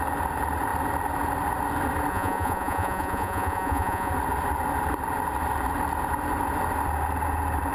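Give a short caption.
Motorcycle engine running steadily at road speed, heard from a camera mounted on the moving bike, with a constant rush of wind and road noise.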